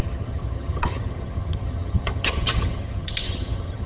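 About half a dozen sharp clicks and taps as a Slick aircraft magneto is handled and turned by hand with its timing pin pushed into the distributor block, feeling for the pin to drop into its groove.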